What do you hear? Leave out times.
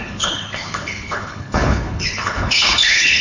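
Table tennis rally.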